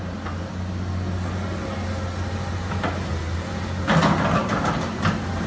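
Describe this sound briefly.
Excavator diesel engine running steadily.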